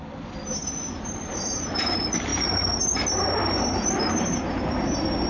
Sound effects > Vehicles
final bus 20
bus, finland, hervanta